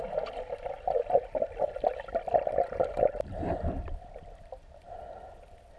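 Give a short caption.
Muffled underwater water noise around a submerged camera: a steady, wavering wash with a few low thumps.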